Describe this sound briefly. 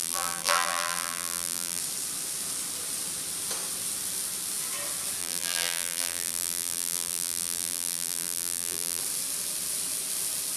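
Robotic MIG welding arc sizzling steadily, with sharp crackles now and then.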